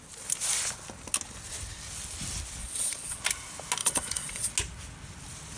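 Scattered sharp metal clinks and clicks, about eight of them at irregular intervals over several seconds, as the 19 mm wheel bolts are worked off by hand with hand tools.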